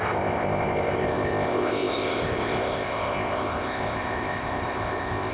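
Steady hum of cooling fans in a network equipment rack, starting abruptly a moment in, with several held tones over a noise bed; one of the tones drops out near the end.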